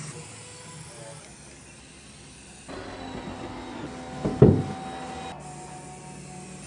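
Aerosol spray paint hissing from a can as wooden shelf units are sprayed black, dropping away for a stretch in the middle before coming back. A single knock about four and a half seconds in is the loudest sound.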